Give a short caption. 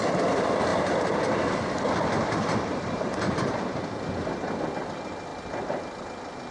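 Southern Class 377 Electrostar electric multiple unit passing at speed, its wheels clattering rhythmically over the rails.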